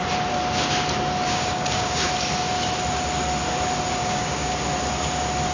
Porto, Praça da Batalha - hollow building
construction works on one of the buildings at Praça da Batalha. only the front of the building is still standing. rest is an empty shell. the sounds of demolition echo around the whole district.
Porto, Portugal, 30 September 2013